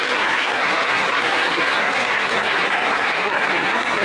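Audience applause, a steady dense clapping welcoming the panelists.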